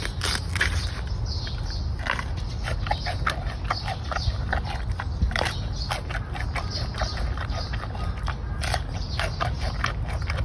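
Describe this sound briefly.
Giant panda biting and chewing bamboo: irregular, crisp crunching and snapping bites over a steady low background rumble.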